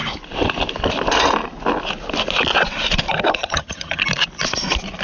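Irregular knocks, scuffs and rustling from a horse being led in on its halter close to the microphone: hooves and footsteps on the ground, with handling noise.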